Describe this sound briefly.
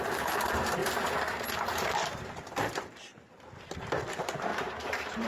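Live crabs scrabbling in a plastic bucket, their legs and claws making a busy clatter of small clicks and scrapes against the plastic and each other.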